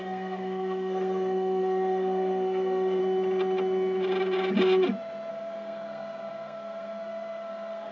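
Stepper motors of a Flashforge Creator X 3D printer homing its axes at the start of a print. A steady electric whine runs as the build platform rises, with a quick rattle of clicks about four and a half seconds in as it reaches its stop. The whine then drops away to a quieter steady tone, and a click a second before the end brings in a louder mix of motor tones as the extruder carriage moves.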